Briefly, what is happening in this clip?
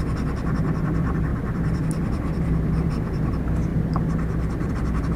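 Pencil shading on paper: rapid, scratchy back-and-forth strokes that come and go in stretches as the shading is blended from dark to light. A steady low hum runs underneath.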